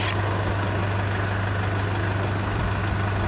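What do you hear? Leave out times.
Pickup truck's engine idling steadily while a tow rope to a tree stump is drawn tight.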